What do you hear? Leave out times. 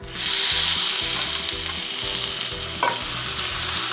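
Raw venison shank pieces laid into a screaming-hot cast iron skillet.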